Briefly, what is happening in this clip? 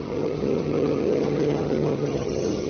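Coaches of the Sainagar Shirdi Express (17206) running past close alongside on the adjacent track.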